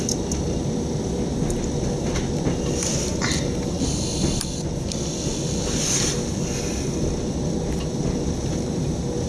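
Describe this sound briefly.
Inside a moving Electrostar electric train: a steady low rumble of wheels on track, with a faint steady hum and a few light clicks.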